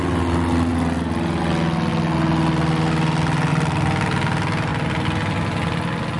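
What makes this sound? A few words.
light aircraft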